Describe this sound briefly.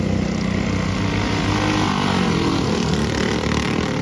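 Small engines of dirt-track racing go-karts running at race speed, the engine note rising and falling as karts pass and pull away several times.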